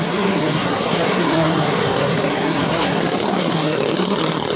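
Several riding lawn mowers' small engines running together as they drive, a steady mixed drone of overlapping engine tones.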